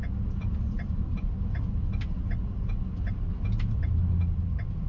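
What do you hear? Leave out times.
Steady low rumble of city street traffic.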